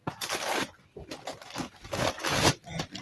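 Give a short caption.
Wrapping paper being torn off a gift in a series of quick rips, with crinkling in between.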